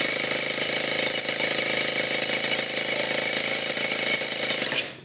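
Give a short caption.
Electric starter cranking a new XTM .28 nitro model engine for a compression test, with a gauge in place of the glow plug.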